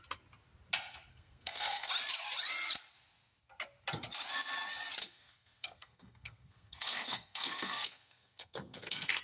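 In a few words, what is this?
power ratchet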